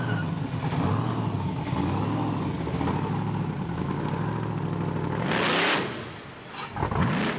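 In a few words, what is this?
car engine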